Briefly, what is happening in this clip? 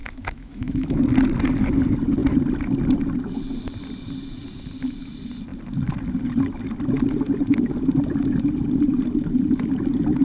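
Scuba diver breathing through a regulator underwater.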